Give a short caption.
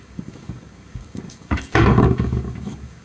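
A few small handling clicks and knocks.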